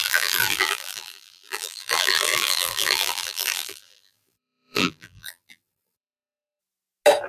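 Ice rattling inside a tin-on-tin cocktail shaker as a drink is shaken hard to chill it, in two bouts of about two seconds each. A single sharp knock follows a little past halfway, then it goes quiet.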